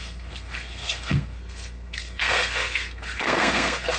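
Bubble wrap and plastic packing rustling and crinkling in two bursts about a second apart, as parts are handled inside a cardboard box.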